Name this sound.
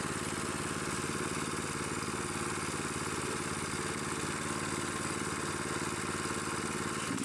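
go-kart engine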